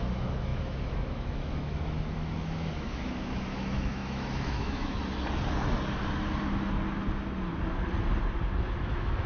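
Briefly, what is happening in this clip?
E-bike electric motor whining at a steady pitch under loud wind and tyre noise.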